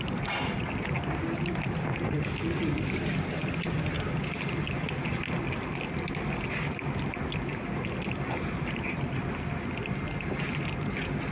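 Several kittens chewing and smacking as they eat raw meat together, with many small irregular wet clicks throughout.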